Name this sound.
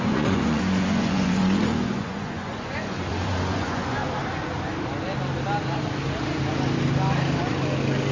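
vehicle engine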